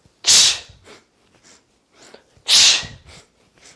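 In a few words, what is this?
breathing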